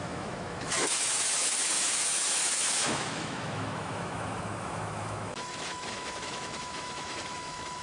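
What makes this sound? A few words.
machine gun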